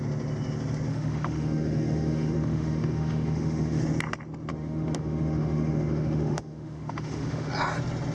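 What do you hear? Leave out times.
Jeep Wrangler's engine running while driving, its pitch slowly falling and rising with speed, over a steady hiss of tyres on the wet road. The sound breaks off abruptly a few times.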